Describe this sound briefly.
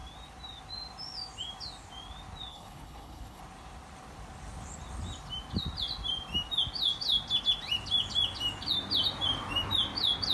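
A caged songbird singing.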